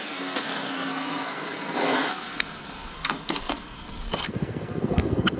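Arrma Infraction RC car with a brushless motor running on the road, its motor and tyre noise rising to a peak about two seconds in. A few sharp clicks follow, then a rapid rough rumble near the end.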